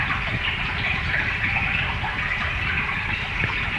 Craighead Avenue Park, Glasgow, Glasgow City, UK - Hydrophone recording of Molendinar Burn
Underwater hydrophone recording of Molendinar Burn where it disappears into underground Culvert at Craighead Avenue park.